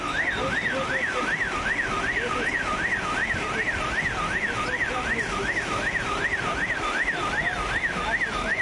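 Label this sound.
siren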